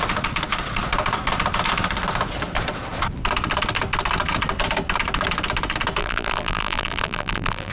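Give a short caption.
Fast typing on a computer terminal keyboard.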